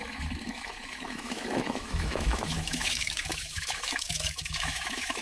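Water from a natural spring running and trickling, growing louder about two and a half seconds in.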